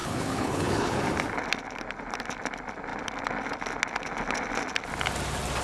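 Heavy rain falling on a travel trailer, an even hiss. For a few seconds in the middle the sound turns muffled, with many sharp ticks of raindrops striking close by.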